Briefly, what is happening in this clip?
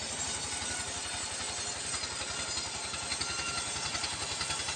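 Diesel engine running steadily to drive a sawmill bandsaw.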